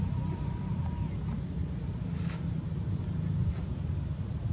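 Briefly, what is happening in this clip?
Insects droning with one steady high-pitched whine over a low steady rumble, with a few faint short rising chirps scattered through.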